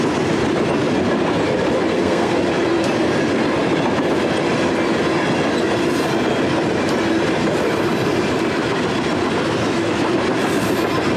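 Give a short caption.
Loaded coal hopper cars of a Norfolk Southern freight train rolling past, their steel wheels running on the rails in a loud, steady rumble.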